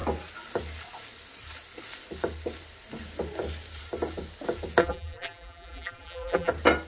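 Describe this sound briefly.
Boiled beef liver pieces frying with onions and spices in coconut oil in a non-stick frying pan, sizzling steadily while a spatula stirs them, with frequent irregular scrapes and taps of the spatula against the pan.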